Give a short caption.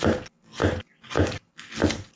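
Kitchen knife cutting pineapple on a plastic cutting board: runs of sharp taps as each slice goes through.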